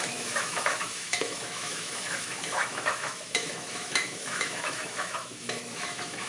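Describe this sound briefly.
Diced potato, chayote and carrot sautéing in hot olive oil in a pressure-cooker pot, with a steady sizzle. A wooden spoon stirs them, making irregular scrapes and knocks against the pot.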